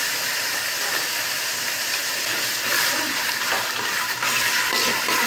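Chopped onions and green capsicum sizzling in a large aluminium pot. About two and a half seconds in, a metal spoon starts stirring the sauce through them, scraping against the pot a few times.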